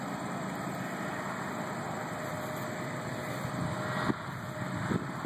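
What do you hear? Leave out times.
Freight train approaching at a distance.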